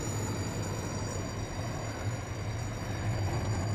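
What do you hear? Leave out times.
General Dynamics F-16 Fighting Falcon and Boeing AH-64 Apache helicopter flying past together: a steady jet roar mixed with the helicopter's rotor.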